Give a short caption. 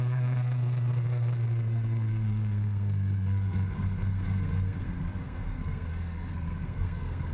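Honda Dax 70cc's single-cylinder four-stroke engine running on the road.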